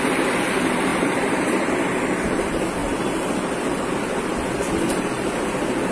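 Eraser rubbing across a whiteboard as the marker writing is wiped off, a steady rubbing hiss.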